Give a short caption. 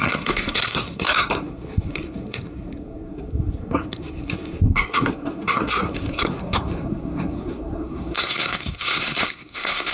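Thin plastic food containers being opened and handled, crackling and crinkling in several short bouts.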